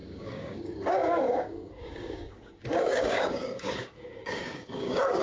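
A Dogo Argentino barking and growling at the kennel fence in three loud, rough outbursts, each about a second long. It is an aggressive guarding display at the person outside its box.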